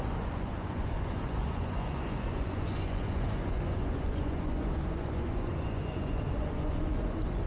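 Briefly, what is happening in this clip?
Road traffic noise: a steady low rumble of vehicles.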